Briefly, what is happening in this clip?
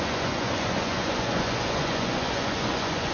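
Waterfall.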